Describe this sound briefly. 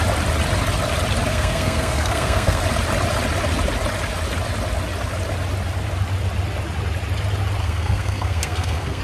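Shallow creek flowing over rocks.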